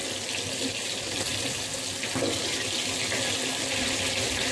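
Maida-coated chicken pieces deep-frying in hot oil in a steel kadai: a steady hissing sizzle with small crackling pops as the oil bubbles around them.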